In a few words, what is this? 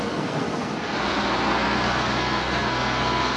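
truck engine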